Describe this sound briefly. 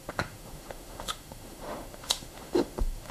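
A person quietly chewing a bagel topped with whipped topping: faint, irregular small crunches and mouth clicks.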